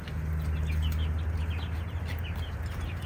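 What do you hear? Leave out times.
Buff Orpington hens dust bathing and clucking softly.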